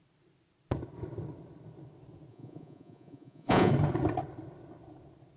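A single shotgun shot at a skeet target, the loudest thing here, sudden and heard from right at the gun, just before three and a half seconds in and trailing off over about a second. A sharper, quieter click comes about half a second in.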